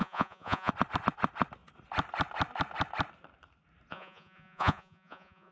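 Kingarms PDW airsoft electric rifle firing in three quick strings of shots, about nine a second, then three single shots, the loudest about four and a half seconds in.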